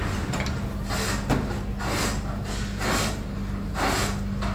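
Workshop machinery motor humming steadily, with a series of short rasping, scraping strokes about once or twice a second as wooden cue strips are worked by hand.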